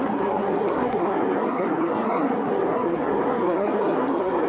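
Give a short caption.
Propane forge burner running with a steady rushing noise, heating a clay-coated katana blade evenly toward quenching temperature, about 1500 °F.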